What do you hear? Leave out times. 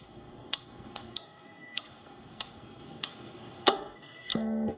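Smartphone alarm ringing.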